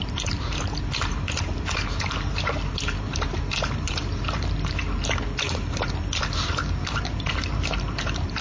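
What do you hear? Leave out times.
A Shih Tzu lapping milk from a shallow plate: a rapid, unbroken run of small wet clicks and slurps from its tongue.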